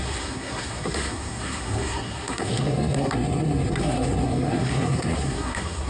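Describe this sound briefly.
Potato cubes being stirred in a pan of hot oil: a spatula scraping and knocking against the pan, with several sharp clicks, over a light sizzle.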